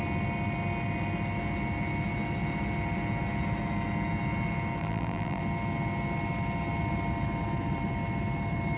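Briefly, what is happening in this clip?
Mi-8-family helicopter in flight, heard from inside the cabin.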